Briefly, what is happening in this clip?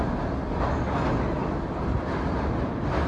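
New York City subway train running through the station, getting louder, with a short rising whine early on and repeated clacks of wheels over rail joints above a steady rumble.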